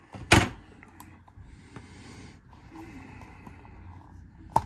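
Trading cards in hard plastic cases being handled: a sharp plastic clack about half a second in, soft rustling and sliding in between, and another click near the end.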